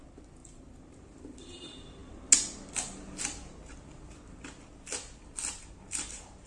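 A crisp lettuce leaf wrap being bitten and chewed close to the mic: a run of about eight sharp crunches starting about two seconds in, the first the loudest.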